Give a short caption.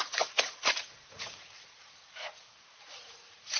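Wet sandy mud being trodden underfoot and worked by hand in a pit: rapid squelching and slapping.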